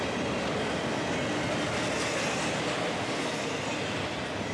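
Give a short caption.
Norfolk Southern EMD SD70ACE diesel locomotive approaching with its engine rumbling and sounding its horn.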